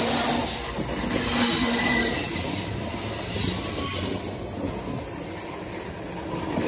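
Freight train rolling directly over a recorder lying between the rails: steel wheels rumbling and clattering on the track, with thin high squeals from the wheels. It swells louder again near the end.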